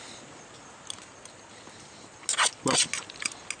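A metal fork and camp bowl clinking and scraping: a quick cluster of short sharp clinks about halfway through, the loudest two a moment apart, after a low steady background.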